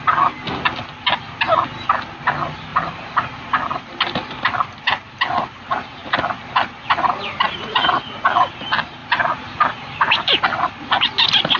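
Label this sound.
black francolin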